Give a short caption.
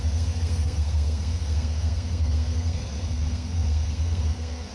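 Billet SMX V8 with a ProCharger centrifugal supercharger idling with an uneven low rumble on the engine dyno right after a full-throttle pull.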